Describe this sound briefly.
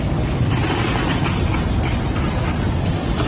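City street ambience: a steady rumble of road traffic with scattered light clicks and knocks.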